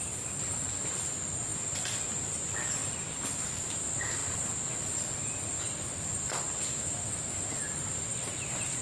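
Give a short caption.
Steady high-pitched drone of insects in the forest, with a few scattered snaps and rustles from footsteps through the undergrowth.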